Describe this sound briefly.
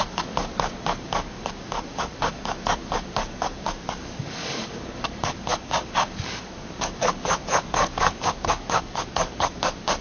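Staedtler triplus 0.3 mm fineliner scratching on paper in short hatching strokes.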